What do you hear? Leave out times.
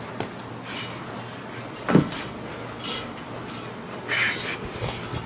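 Scattered scuffs and knocks of someone climbing and moving about.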